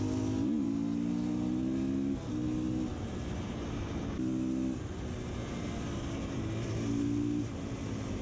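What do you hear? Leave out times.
Supermoto motorcycle engine accelerating hard through the gears, its pitch climbing again and again with a short break at each gear change.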